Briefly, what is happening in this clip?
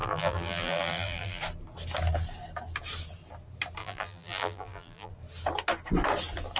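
Thin paper pages of a coloring book being turned by hand, rustling.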